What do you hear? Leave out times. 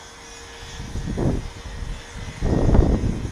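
Wind buffeting the microphone in a few rumbling gusts.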